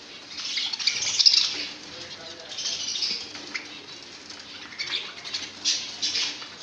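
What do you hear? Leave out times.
A cage of budgerigars chirping and chattering without pause, in quick irregular bursts, with wings fluttering among them.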